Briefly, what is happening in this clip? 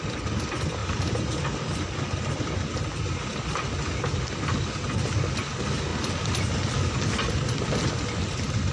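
Vehicle engine running steadily while driving along a rough dirt track, with scattered short rattles and knocks from the bumps.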